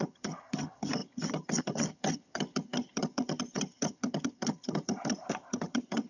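Two small hammers knocking on a plaster fossil-excavation block, chipping it away in a quick, irregular patter of several strikes a second.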